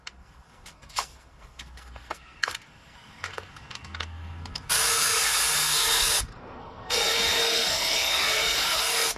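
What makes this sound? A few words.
power screwdriver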